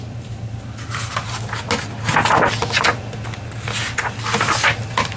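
Paper rustling and soft flaps and taps as a thin children's book is opened and its cover and first pages are turned, in short bursts of handling noise.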